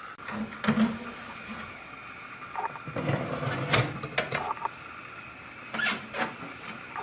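Metal baking tray being slid out on an oven rack, with several scrapes and knocks of metal on metal, over a steady high hum.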